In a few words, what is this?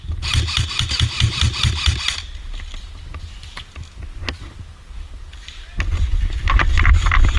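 airsoft gun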